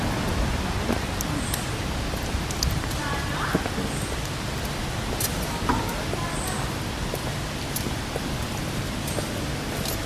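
Steady outdoor city background noise with a low traffic rumble and faint distant voices. A faint high chirp repeats about every two and a half seconds.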